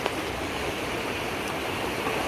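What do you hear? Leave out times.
Steady rushing of flowing river water at the foot of a concrete wall, with a few faint ticks.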